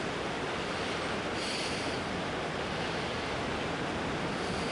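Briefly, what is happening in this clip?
A stream rushing steadily, an even wash of water noise.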